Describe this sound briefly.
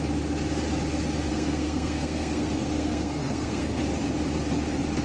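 Alsthom diesel-electric locomotive No. 4218's engine working hard under power, heard from beside its cab.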